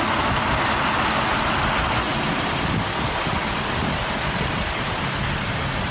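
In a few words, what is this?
reversing alarm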